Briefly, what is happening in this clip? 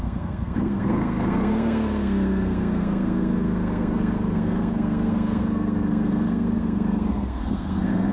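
Can-Am Outlander 1000 ATV's V-twin engine running steadily under load on snow tracks, its revs rising and falling several times.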